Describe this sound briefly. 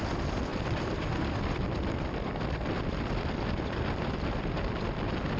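Wind buffeting the microphone of a camera on a road bike ridden at speed: a loud, steady, deep rush of wind noise.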